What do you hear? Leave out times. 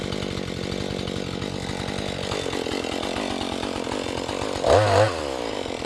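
Two-stroke chainsaw idling.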